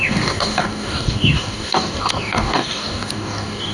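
Scattered knocks and clicks as a bream is worked free of a mesh landing net on a plastic kayak. Short falling bird chirps sound several times in the background.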